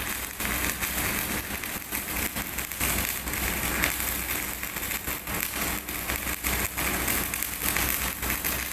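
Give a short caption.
MIG welding arc running on thick steel plate: a steady, dense crackling sizzle that carries on without a break.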